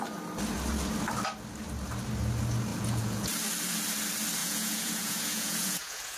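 Vegetables and potato pieces sizzling in a wok on an induction cooktop as a spatula stirs them. The sizzle starts suddenly about halfway through and cuts off shortly before the end. Before it, a spoon stirs a thick stew in a pot over a low steady hum.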